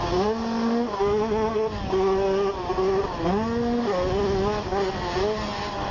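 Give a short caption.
KTM 65 SX's small single-cylinder two-stroke engine racing around a motocross track, its revs climbing and dropping again and again as the rider shifts and rolls on and off the throttle. Wind rushes over the helmet-mounted microphone throughout.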